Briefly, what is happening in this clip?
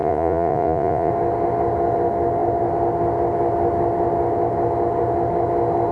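Lochinvar pool heater running steadily, its inducer blower and burner making an even hum with a constant whine that does not change.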